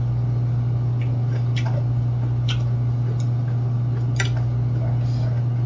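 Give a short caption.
A man chewing food, with scattered small clicks and smacks, over a steady low hum.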